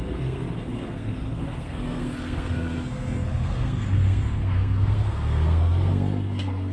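A motor vehicle's engine running close by, growing louder from about four seconds in and easing off near the end.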